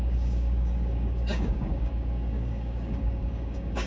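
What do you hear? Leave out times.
Odakyu Romancecar electric train heard from inside the front car as it rolls slowly along the terminal platform.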